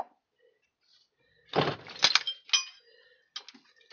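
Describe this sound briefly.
Scattered metal clinks and clanks of wrenches and sockets working the brake caliper mounting bracket bolts on a truck's front steering knuckle.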